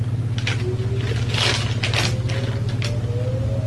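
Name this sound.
tornado siren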